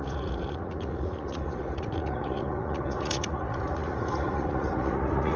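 Steady jet rumble of an Asiana Cargo Boeing 747 on approach with its gear down, slowly growing louder as it nears. Scattered small clicks of handling noise on the microphone.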